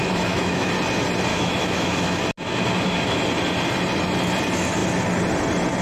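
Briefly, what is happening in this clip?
Heavy-duty vertical lathe running, its big table turning a large steel ring under the cutting tool: a loud, steady mechanical drone with a low hum.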